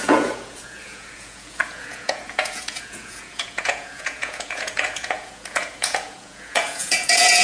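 Stainless steel kitchenware clinking and knocking as a mixer-grinder jar is handled over a steel mixing bowl. A longer, louder metallic scraping rattle near the end comes as the jar is tipped against the bowl to empty the powdered bread.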